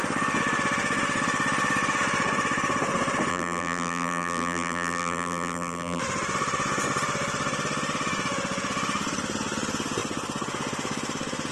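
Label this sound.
small engine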